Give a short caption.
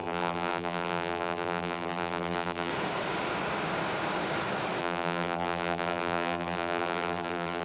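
Twin-engine Airbus A320-family jet airliner landing and rolling out on the runway: steady jet engine noise with a faint high whine over it.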